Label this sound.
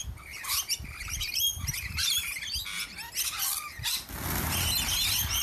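lorikeet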